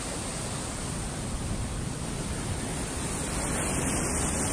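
Surf breaking and washing onto a rocky shore: a steady rush of waves.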